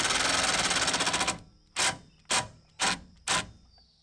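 Cordless impact driver hammering a stainless steel bolt into the supercharger's intercooler adapter plate. A loud, continuous rapid rattle lasts for nearly two seconds, then four short bursts about half a second apart.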